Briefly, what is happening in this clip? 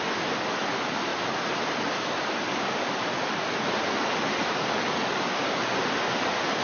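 Bushnell Falls, a waterfall pouring into a pool and cascading over boulders, making a steady, even rush of water.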